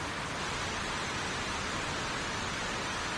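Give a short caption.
Loud, steady rushing of strong-flowing water from a small river cascade, an even noise with no breaks.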